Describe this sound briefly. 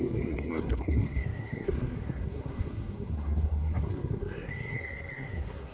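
Outdoor walking ambience.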